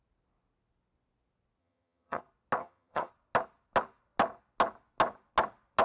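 Hammer nailing wooden planks: about ten sharp, evenly spaced strikes, roughly two and a half a second, starting between one and a half and two and a half seconds in.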